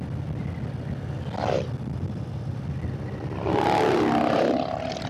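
Harley-Davidson Road Glide's V-twin engine running steadily at cruising speed, heard from the rider's seat. About three and a half seconds in, a louder pitched sound rises and falls for about a second.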